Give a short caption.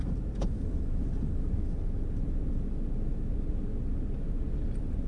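Drive-through automatic car wash running over a vehicle: a steady low rumble.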